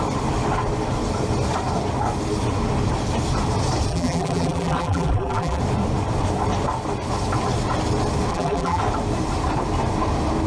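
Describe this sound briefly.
Train running on the rails, heard close up from the front of a locomotive coupled behind a steam locomotive's tender. A steady heavy rumble carries clicks of wheels over rail joints.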